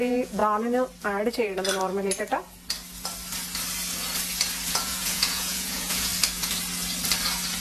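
Chopped ginger and garlic sizzling in hot oil in an aluminium kadai, stirred and scraped with a steel spoon. A voice talks over it for the first two and a half seconds, after which the sizzling and the scraping of the spoon carry on alone.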